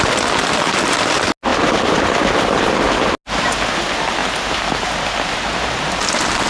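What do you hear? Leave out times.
Heavy rain falling steadily on tent flysheets.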